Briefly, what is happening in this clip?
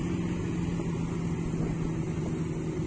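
Road vehicle engine running steadily at low speed, its pitch drifting slowly up and down, over road and wind noise.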